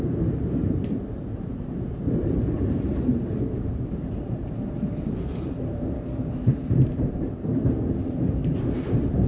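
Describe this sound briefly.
Cabin noise of a Siemens Nexas electric suburban train under way.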